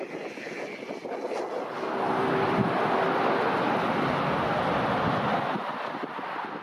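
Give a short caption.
Single-engine light propeller aircraft flying low overhead.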